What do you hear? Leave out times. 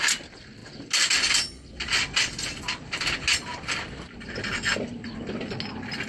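Thin steel bars clinking and clanking against each other and against a steel window frame as they are picked up and laid down.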